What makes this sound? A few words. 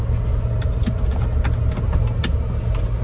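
power window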